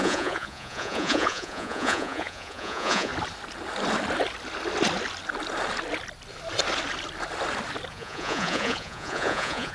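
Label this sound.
kayak paddling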